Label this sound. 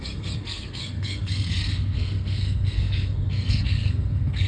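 bird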